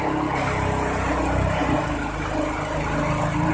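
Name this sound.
grass chopper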